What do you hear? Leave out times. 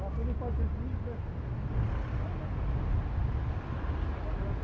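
Steady city road traffic: cars passing on the street, with faint voices talking in the background.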